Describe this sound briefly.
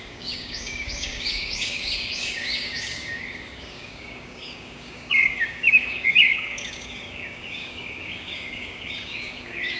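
Birdsong.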